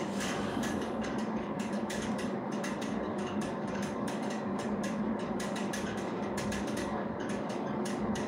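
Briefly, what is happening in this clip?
GE MRI scanner running a PROBE single-voxel spectroscopy sequence: a steady hum with a fast run of gradient clicks and taps.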